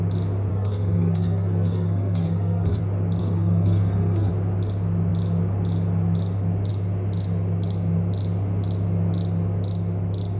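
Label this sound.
gas detector alarm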